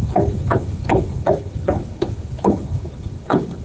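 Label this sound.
boat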